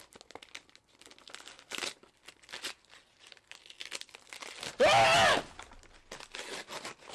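Plastic packaging and cardboard crinkling and tearing in irregular rustles as a mail package is opened by hand. A bit past halfway, a loud, short pitched sound rises and falls in pitch.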